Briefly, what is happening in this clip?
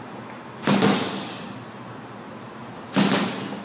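Gloved punches landing on a hanging heavy punching bag.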